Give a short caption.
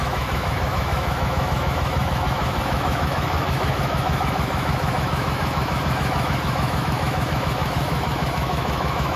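Công nông three-wheeled tipper truck's 24 hp single-cylinder diesel engine running steadily with a fast, even chugging beat.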